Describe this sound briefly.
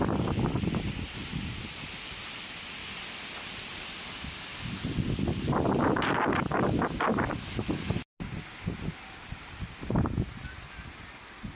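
Wind gusting across the microphone in two bouts.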